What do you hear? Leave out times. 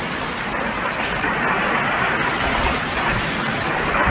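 Steady hiss of noise heard over a video-call audio feed, swelling a little now and then, with no voice.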